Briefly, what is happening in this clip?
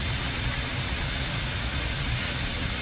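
Steady low hum under an even hiss.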